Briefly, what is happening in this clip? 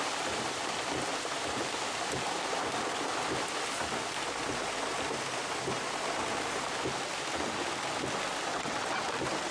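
Heavy rain pelting a car's roof and windscreen, heard from inside the car as a dense hiss of drops.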